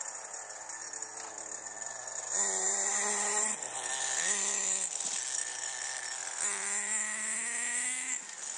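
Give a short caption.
Radio-controlled car driving back and forth.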